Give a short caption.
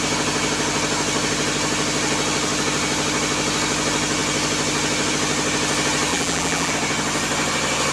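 A sawmill's vertical band saw runs steadily with a constant machine hum, its blade cutting through a timber slab that is fed along the table.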